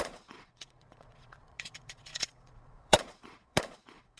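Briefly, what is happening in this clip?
Semi-automatic pistol shots fired in quick, irregular runs. The runs are broken by short pauses where the shooter clears a dummy-round malfunction with a tap and rack, or changes magazines when one runs dry.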